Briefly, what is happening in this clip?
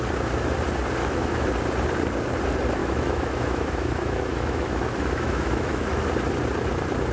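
Both Pratt & Whitney R-1830 Twin Wasp radial engines of a PBY Catalina running together on a ground engine run, the propellers turning at low power. A loud, steady drone that holds the same pitch and level throughout.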